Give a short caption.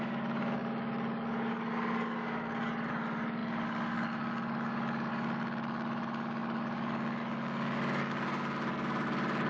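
Marine diesel generator set running steadily at a constant speed.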